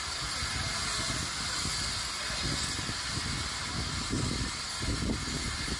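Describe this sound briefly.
Steady hiss of steam from a stationary Polish PKP class TKp (Śląsk) 0-8-0T steam tank locomotive standing in steam, with irregular low rumbles.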